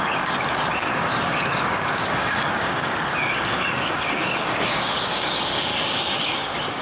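A few sharp cracks and clicks from dry sticks being laid on a small campfire, the loudest just after the start, over a steady hiss. Birds chirp in short warbling phrases about halfway through.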